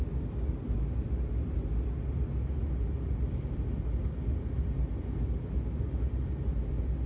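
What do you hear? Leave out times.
Steady low cabin roar inside an Airbus A320 in flight, from the jet engines and airflow, heard at a window seat over the wing.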